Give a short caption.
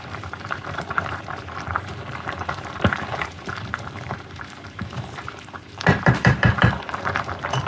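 Vegetable broth bubbling at a boil in a large aluminium pot, stirred with a wooden spoon.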